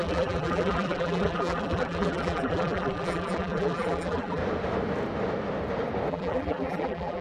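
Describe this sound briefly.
JR West 201 series electric train crossing a steel truss railway bridge: a steady rumble of wheels on rails carried across the bridge.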